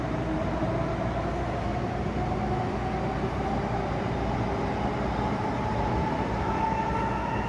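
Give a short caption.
MTR M-Train electric multiple unit pulling away, heard from inside the carriage: a steady rumble and hum.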